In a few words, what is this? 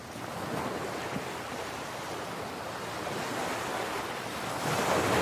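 ocean waves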